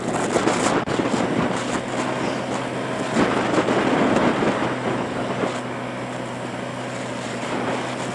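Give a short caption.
Motorbike engine running at a steady cruising speed, its hum holding one pitch, with wind buffeting the microphone in gusts that come and go.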